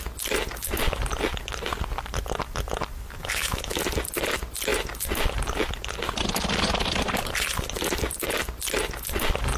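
Close-up crunching and chewing of crisp fried fish being eaten: many sharp, irregular crunches in quick succession.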